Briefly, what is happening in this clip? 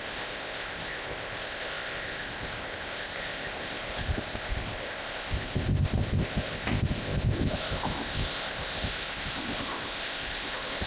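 Quarry Hunslet saddle-tank steam locomotive moving slowly and hissing steam, getting louder as it comes closer.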